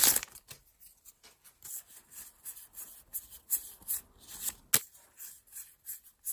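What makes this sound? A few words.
booster pack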